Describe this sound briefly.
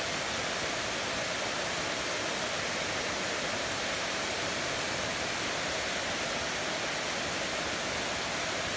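Heavy rain pouring down steadily on a city, an even, unbroken hiss.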